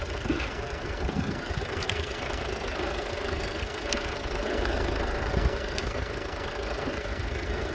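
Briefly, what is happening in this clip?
2010 KIA Sorento's 2.0-litre diesel engine idling steadily.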